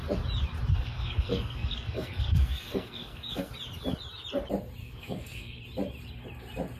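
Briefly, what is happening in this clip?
Young chicks peeping, a rapid run of short falling chirps.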